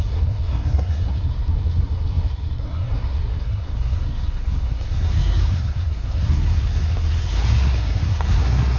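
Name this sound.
car engine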